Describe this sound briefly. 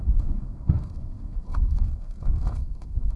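Aerial firework shells bursting.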